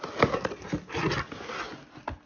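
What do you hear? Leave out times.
Cardboard packaging rustling and scraping as a glass pan lid is handled in its cardboard sheet, with scattered sharp knocks.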